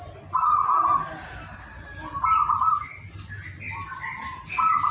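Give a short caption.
Zebra dove (perkutut) cooing.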